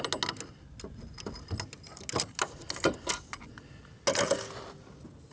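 Metal hand tools clicking and clinking against a fuel line fitting as vise grips and an adjustable wrench tighten the threaded coupler on a car's in-line fuel filter. A louder, brief clatter comes about three and a half seconds in as the tools are taken off.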